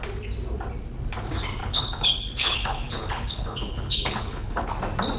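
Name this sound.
table tennis ball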